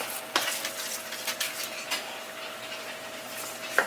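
Hands rubbing dry seasoning into a raw pork leg on a metal tray: soft, moist rubbing with a few light taps, over a faint steady hum.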